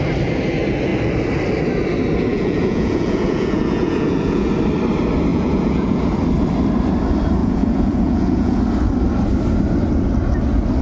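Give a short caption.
Small waves breaking and washing up over a pebble beach in a steady wash, with wind rumbling on the microphone.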